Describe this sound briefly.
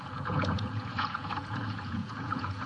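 Choppy sea water splashing and slapping against a kayak's hull while it is paddled, with wind buffeting the microphone.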